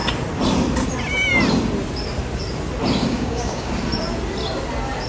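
A young cat gives one short, high meow about one and a half seconds in, its pitch arching up and down, over faint repeated chirps in the background.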